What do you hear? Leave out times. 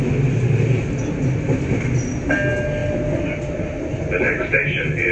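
Detroit People Mover car running on its elevated guideway.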